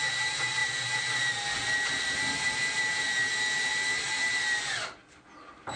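Cordless drill running at a steady high speed, boring a pilot hole into timber for a screw. The whine stops about five seconds in, and the drill starts again just before the end for the next hole.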